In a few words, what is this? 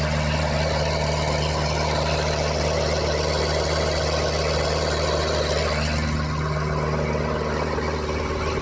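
ATV engine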